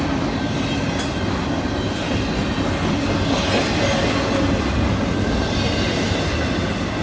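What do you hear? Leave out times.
Double-stack intermodal freight train passing close by at speed.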